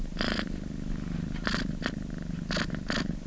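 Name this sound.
cat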